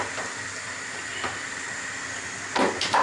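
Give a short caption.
Thin dry yufka pastry sheets crackling and rustling in short, sharp bursts as they are folded by hand on a wooden board, over a steady faint hiss from a gözleme cooking on the griddle.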